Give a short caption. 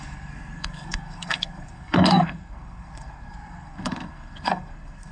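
Knives and hands working a gray squirrel carcass on a pickup's ribbed plastic tailgate liner: scattered clicks and taps.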